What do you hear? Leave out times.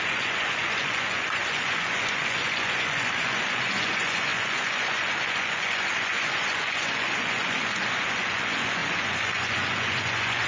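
Heavy rain falling steadily in a thunderstorm, with scattered louder drops ticking on a nearby surface.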